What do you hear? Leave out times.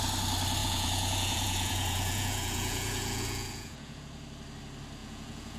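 Magirus Deutz 170D11 truck's diesel engine running steadily.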